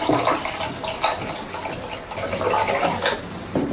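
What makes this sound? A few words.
pouring water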